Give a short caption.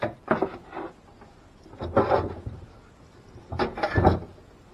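Metal bandsaw body and loose parts being handled and shifted on a workbench.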